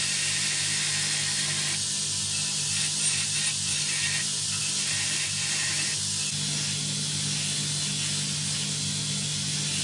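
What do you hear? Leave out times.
Belt grinder running with a steady motor hum while a steel hatchet head is ground on its abrasive belt, giving a continuous hiss that waxes and wanes as the head is pressed and moved.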